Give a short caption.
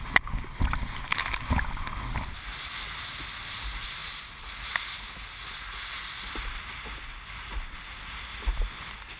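Wind buffeting a GoPro's microphone and water rushing and splashing under a windsurf board at speed.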